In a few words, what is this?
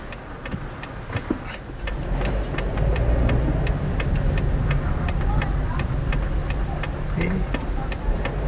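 turn signal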